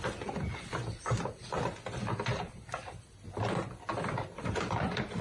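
Basset hound helping itself from a bag of dry dog food: irregular crunching of kibble and crinkling of the bag, a few sharp crunches or clicks a second.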